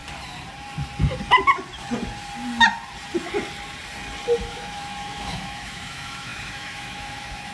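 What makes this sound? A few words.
child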